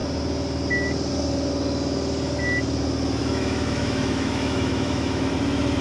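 Loaded truck's diesel engine running steadily on the move, with two short high beeps about two seconds apart in the first half.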